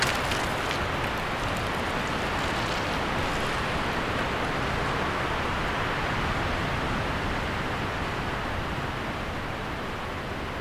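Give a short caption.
Steady rushing noise with no distinct source.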